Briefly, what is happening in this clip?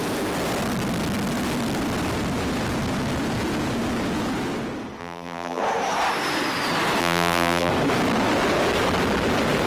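F/A-18 Super Hornet jet engines running at high power on a carrier flight deck during launches.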